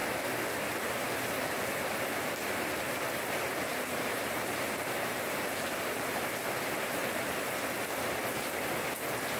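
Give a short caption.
Steady rain falling on a wet paved yard, an even hiss of drops splashing on the paving stones and puddles.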